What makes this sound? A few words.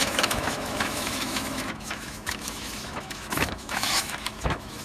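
laser printer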